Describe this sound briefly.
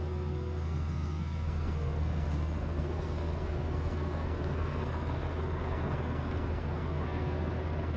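Takeuchi TL250 compact track loader's diesel engine running steadily under work, a constant low hum.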